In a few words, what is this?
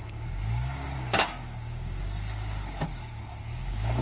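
jeep engine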